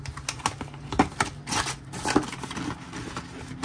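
Paper banknotes and cash envelopes being handled, with irregular rustles and light clicks and taps as bills are slipped into an envelope.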